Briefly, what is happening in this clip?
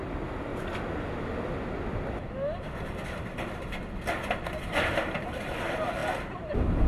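Typhoon-force wind gusting and buffeting the microphone.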